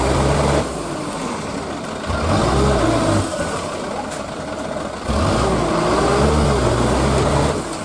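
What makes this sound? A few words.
truck engine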